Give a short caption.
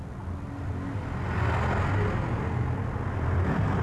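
Background road-traffic noise.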